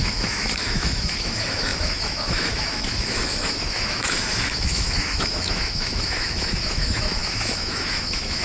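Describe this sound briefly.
Steady high-pitched chirring of insects in the undergrowth, with soft, irregular footsteps on the brick-paved path and an occasional sharper tap.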